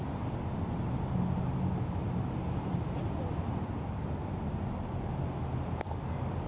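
Steady outdoor rumble like distant road traffic, with one sharp crack about six seconds in, just after a baseball is thrown, and a fainter click shortly after.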